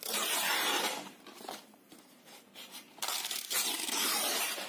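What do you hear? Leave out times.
Old painted canvas being ripped and torn by hand in irregular rips and scrapes.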